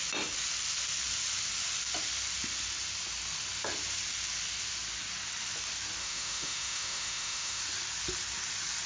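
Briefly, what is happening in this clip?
Grated carrot and beetroot sizzling in oil in a nonstick frying pan, a steady hiss.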